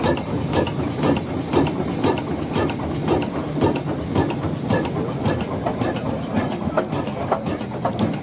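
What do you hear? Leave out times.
Deutz MIH 328 single-cylinder four-stroke stationary diesel engine running slowly, with evenly spaced firing knocks over a steady hum.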